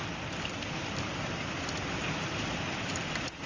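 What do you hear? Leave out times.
Rain falling steadily in a severe thunderstorm, spattering on the window glass.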